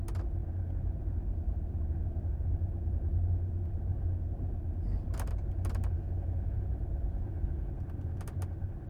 Friedland, Germany - Night train Hamburg Munich (in couchette)
In couchette, noise from moving furniture
Capturé de la couchette du train de nuit
Bad Hofgastein, Austria, 10 February 2018